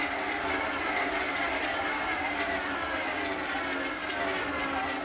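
A pack of IndyCars' Honda V8 engines running at high revs as the cars race past the grandstand. Several engine notes overlap, each falling slowly in pitch as the cars go by and pull away down the straight.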